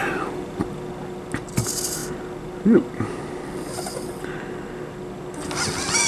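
The hobby servo motors of a 3D-printed EEzyBotArm 2 robot arm whir faintly in two short spells as the arm moves, with a few light clicks.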